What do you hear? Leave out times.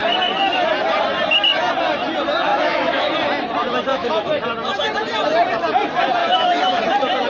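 A large crowd of spectators talking and calling out at once, many voices overlapping at a steady loud level.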